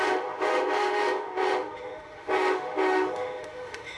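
Amtrak P42DC locomotive's multi-chime air horn sounding a quick series of short blasts, with a brief pause about halfway, as the train pulls out of the station.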